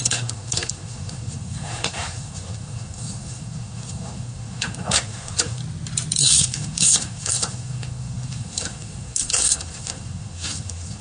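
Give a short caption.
Hand socket ratchet clicking in short runs as the intercooler bracket bolts are tightened, with metal tool clinks in between.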